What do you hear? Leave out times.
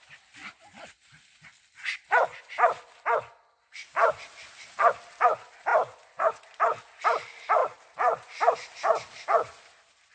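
Squirrel dog barking steadily up a tree, the chop of a dog that has treed a squirrel.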